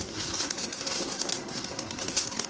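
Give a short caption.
Packaging being handled: a cardboard box opened and a plastic bag of small plastic bricks rustling and crinkling, with scattered light clicks and taps, over a steady fan-like background hum.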